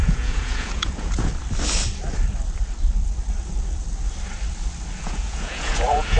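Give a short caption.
Distant rallycross car running across the snowy course, heard under heavy wind rumble on the microphone.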